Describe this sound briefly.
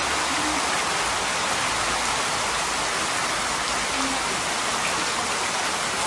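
Heavy rain falling steadily and splashing onto a wet flat surface, a constant hiss with a few louder drop taps scattered through it.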